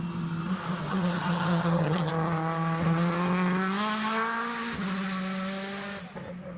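Race car engine revving hard as the car accelerates past on the mountain road, its pitch climbing and then dropping at a gear change about four and a half seconds in, before fading away near the end.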